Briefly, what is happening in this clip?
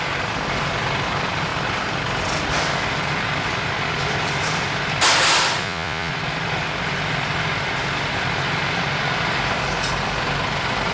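Bench drill press running steadily in a metal workshop, drilling through a steel shovel blade, with a continuous machine hum.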